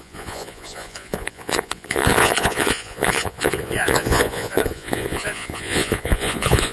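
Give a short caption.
Action-camera housing rubbing and knocking against clothing and hands while it is carried, giving many irregular clicks, scrapes and rustles, with muffled voices at times.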